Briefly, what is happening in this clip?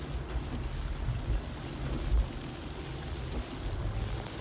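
Rain on a small car, heard from inside the cabin over the low rumble of the engine and tyres on the wet road.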